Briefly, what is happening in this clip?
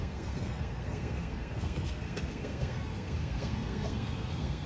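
A departing freight train's wagons and hauled passenger coaches rolling past on the rails.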